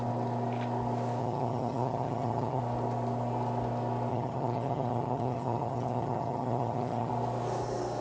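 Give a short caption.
Benchtop drill press motor switched on and running with a steady hum, a brass wire wheel spinning in its chuck.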